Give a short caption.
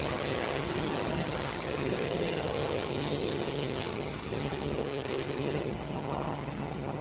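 Jet engines of a wide-body twin-jet airliner landing, giving a steady rushing noise.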